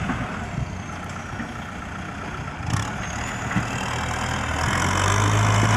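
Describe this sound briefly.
Kubota M-series tractor's diesel engine running under load while its front dozer blade pushes soil, the engine note swelling and easing as the load changes. A few short knocks sound over it.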